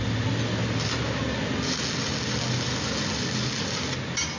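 Stick (arc) welding on a cracked steel truck front axle: the electrode arc crackles and hisses for about two seconds, then stops. Two sharp snaps follow near the end, over a steady low hum.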